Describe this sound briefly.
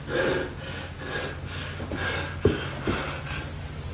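A man breathing hard from the exertion of bodyweight exercise.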